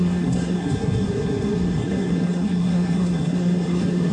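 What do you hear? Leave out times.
Steady idling engine hum heard inside a jet airliner's cabin on the ground.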